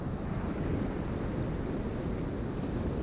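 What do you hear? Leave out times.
Ocean surf washing in over the shallows with foam, with wind buffeting the microphone.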